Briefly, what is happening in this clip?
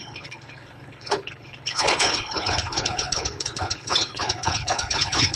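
A 20-year-old diesel tractor's engine.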